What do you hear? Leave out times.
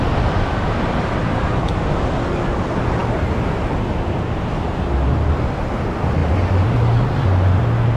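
Wind buffeting the microphone over the steady wash of surf on a beach.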